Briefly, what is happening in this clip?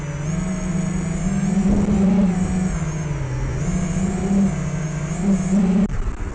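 FPV quadcopter's brushless motors and propellers whining loudly in flight, the pitch rising and falling constantly with the throttle.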